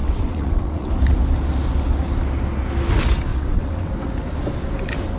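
Wind buffeting the microphone, a steady low rumble, with a few faint light clicks about 1, 3 and 5 seconds in.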